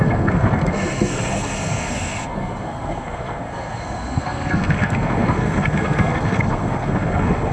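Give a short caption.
Scuba diver breathing underwater through a regulator.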